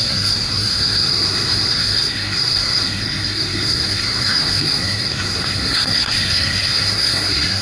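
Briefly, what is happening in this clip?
Steady low electrical hum with a thin high whine, and a few sharp taps of a stick against the hard floor.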